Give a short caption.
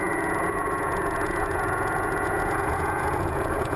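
Suzuki DL1000 V-Strom's V-twin engine running on the move, its pitch rising and falling gently with the throttle, over a steady rush of wind and road noise.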